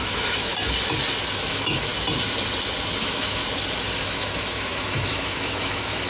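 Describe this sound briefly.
Sliced red onions sizzling steadily in olive oil in a stainless steel pot.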